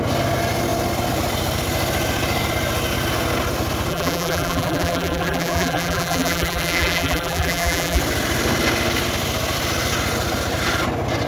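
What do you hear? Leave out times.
Homemade engine-driven circular sawmill running steadily, its large blade ripping logs lengthwise into planks.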